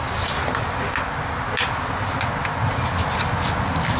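Small metal clicks and ticks, irregularly spaced, as a socket wrench and the retaining screw of a vehicle speed sensor are fitted and the screw is turned in by hand.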